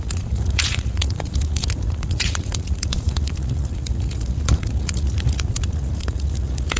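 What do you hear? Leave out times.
Wood fire burning with dense crackling and popping over a steady low rumble; four sharper pops stand out.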